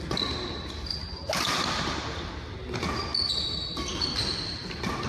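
Badminton rally: rackets strike the shuttlecock several times with sharp cracks, the loudest about one and a half seconds in. Short high squeaks come from the players' shoes on the court floor.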